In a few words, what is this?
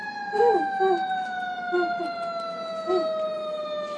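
siren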